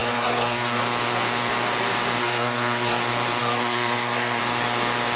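Steady electrical hum with a constant hiss over it, the background noise of an old analog videotape recording's audio track.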